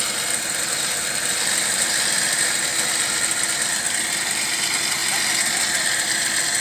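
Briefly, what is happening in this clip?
Off-road 4x4's engine running steadily as the vehicle is pulled on a tow line out of a deep mud hole.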